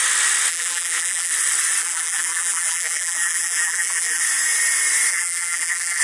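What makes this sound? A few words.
angle grinder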